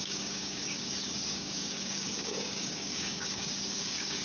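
Pork chops frying in a pan: a steady sizzling hiss with a few sharp crackles and pops.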